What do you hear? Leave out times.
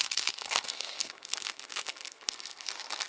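Foil Pokémon booster-pack wrapper crinkling and crackling in the hands as it is opened, in quick irregular crackles.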